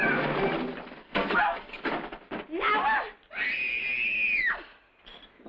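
Overlapping shouting and cries in a scuffle, then a long high-pitched scream held for about a second, starting about three and a half seconds in.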